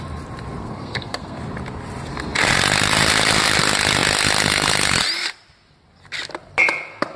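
Cordless impact wrench hammering for about three seconds, starting about two seconds in, breaking loose a 10 mm hex plug in an engine block. A few short clicks follow as the tool comes off.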